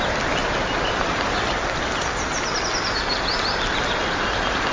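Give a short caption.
Steady heavy rain, an even hiss throughout.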